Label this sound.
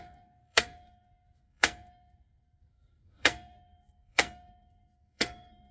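hammer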